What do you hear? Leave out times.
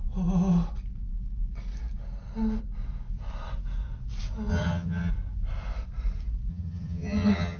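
A man gasping and breathing hard again and again, short ragged breaths, some with a brief strained voiced grunt, over a low steady hum.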